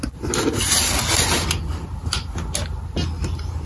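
A CD being pressed onto the spindle of a laptop's pop-out optical drive tray and the tray pushed shut: a faint rubbing scrape with a few sharp clicks at the start and in the second half.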